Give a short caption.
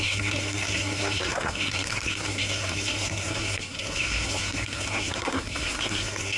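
Water jets spraying and splashing inside a running dishwasher, heard from within the wash tub, over a steady low hum.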